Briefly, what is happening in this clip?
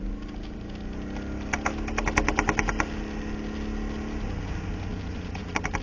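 Quad bike engine heard from a camera mounted on the quad.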